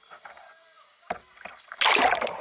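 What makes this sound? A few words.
water splash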